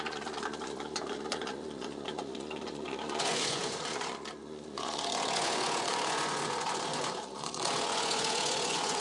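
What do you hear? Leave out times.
Woodland Mills WC68 PTO wood chipper, driven at 540 RPM by a Kubota B2601 compact tractor's three-cylinder diesel, chewing through branches fed into its hopper. The engine holds a steady drone underneath while the chipping noise swells and eases several times as branches go through.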